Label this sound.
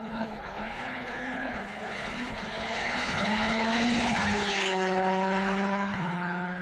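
rally car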